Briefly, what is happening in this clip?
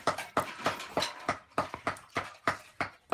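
Cleaver chopping a cooked chicken through the bone on a round wooden chopping block: a quick run of sharp knocks.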